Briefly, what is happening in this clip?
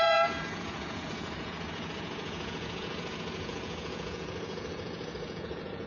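Mercedes-Benz Unimog rail-road vehicle with Zagro rail gear running on a railway track.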